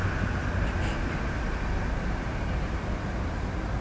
one minute for this corner: Ulica heroja Šlandra 10
Maribor, Slovenia, 22 August 2012, 22:52